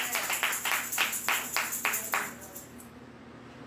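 Hands clapping in a steady rhythm, about five claps a second, stopping about two and a half seconds in.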